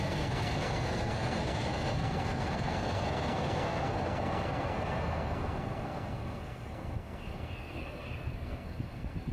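Freight train of open-top wagons rolling past on the rails, a loud dense rumble and hiss that fades a little over halfway through as the last wagons go by and the train draws away.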